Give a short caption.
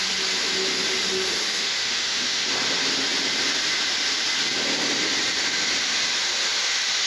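Stick (shielded metal arc) welding on steel plate: the coated electrode's arc burning steadily as a bead is laid.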